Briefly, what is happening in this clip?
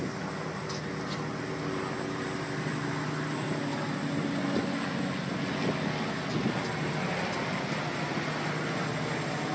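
Ferry under way, heard from its open deck.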